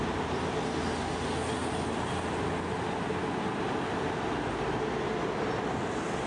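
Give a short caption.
Steady road traffic noise from cars and a bus passing along a city street.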